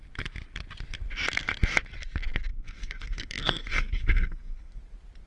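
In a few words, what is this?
climbing gear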